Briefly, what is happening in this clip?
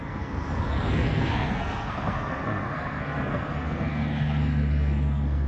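Road traffic going by on the highway.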